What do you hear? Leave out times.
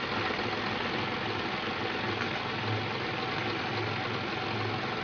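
Toyota 4-ton forklift engine idling steadily.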